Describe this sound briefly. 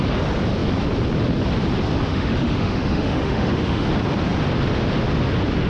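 Loud, steady wind roar buffeting the microphone of a Honda CB300 motorcycle held near its top speed of about 135 km/h in sixth gear, with no distinct engine note standing out.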